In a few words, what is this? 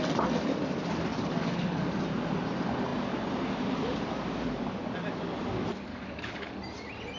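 street noise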